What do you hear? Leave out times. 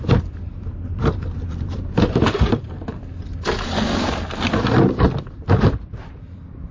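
A plastic cooler being handled: a run of scrapes, rustles and sharp plastic knocks as its lid is worked open and shut.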